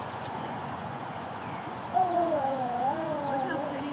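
A high-pitched voice giving one long, wavering, wordless call about halfway through, lasting nearly two seconds, over a steady background hiss.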